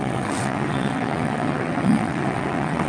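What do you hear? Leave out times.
Steady low rumbling noise with a few faint clicks.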